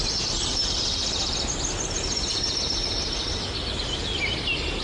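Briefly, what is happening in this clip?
Birds singing.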